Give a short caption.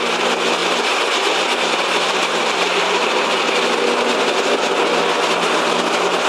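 Turbocharged four-cylinder engine of a modified car running steadily at an even speed on a dyno, not being revved, with a constant low hum and a loud rushing noise.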